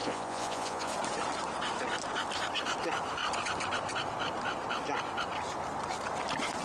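Several bully-type dogs panting, with a few short cries, the loudest about two and a half and four and a half seconds in.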